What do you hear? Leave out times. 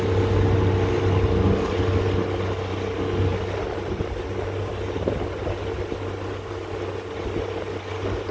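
Small motorboat under way: its engine runs steadily over the rush of water and wind.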